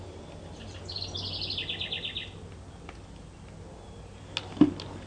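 A bird's fast trill of about a dozen notes over roughly a second and a half, dropping slightly in pitch, against faint outdoor ambience. A single sharp click comes near the end.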